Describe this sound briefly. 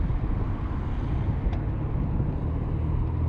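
Wind buffeting the microphone over outdoor noise.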